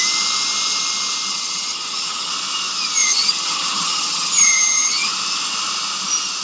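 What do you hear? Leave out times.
High-speed dental handpiece whining as its bur cuts guide grooves into a front tooth for a crown preparation.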